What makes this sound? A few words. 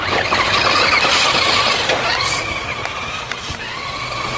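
RC car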